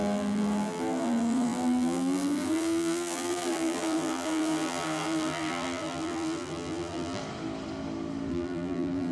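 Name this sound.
race car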